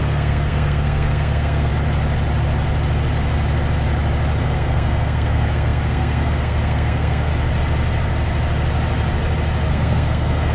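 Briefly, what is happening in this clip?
Semi truck's diesel engine running steadily under way, a loud low drone.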